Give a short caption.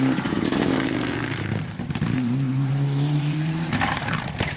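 Rally cars driven hard on a special stage, their engines revving high and dropping back again and again through gear changes and lifts. It comes as three separate passages, each ending in an abrupt cut.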